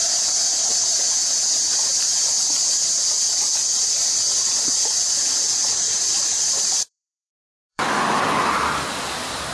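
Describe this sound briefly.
Outdoor ambience.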